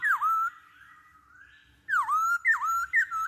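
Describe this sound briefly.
Black-throated laughingthrush (Hong Kong poksay) singing: loud, clear whistled phrases of swooping notes.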